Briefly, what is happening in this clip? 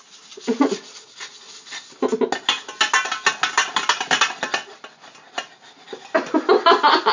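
Metal kitchenware being handled while washing up.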